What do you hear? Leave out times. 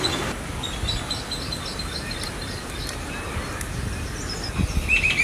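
Small birds chirping and calling. Quick high twitters come throughout.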